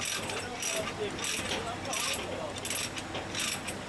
Gartenstraße, Mitte, Berlin, Deutschland - Building site Gartenstraße, Berlin - pulling tight the asphalt milling machine on a truck
Building site Gartenstraße, Berlin - pulling tight the asphalt milling machine on a truck [I used the Hi-MD-recorder Sony MZ-NH900 with external microphone Beyerdynamic MCE 82]
21 June 2011, 13:55